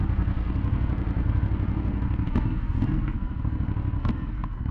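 Aprilia Shiver 900's 90-degree V-twin engine running as the motorcycle rides at low speed. There are a few sharp knocks, around two and a half and three seconds in and again past four seconds.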